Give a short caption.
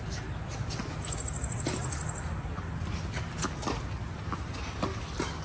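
Tennis ball being hit back and forth on a hard court.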